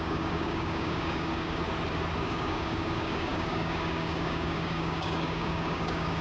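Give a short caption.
Running sound inside a JR Central 313 series electric motor car, KuMoHa 313-310, travelling at speed: a steady hum over the noise of the wheels on the rails.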